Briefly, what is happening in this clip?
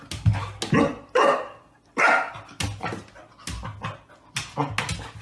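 Golden retriever puppy barking repeatedly at its own reflection in a mirror.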